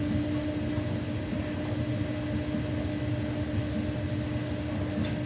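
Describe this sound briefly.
Samsung front-loading washing machine running with a single towel and water in the drum.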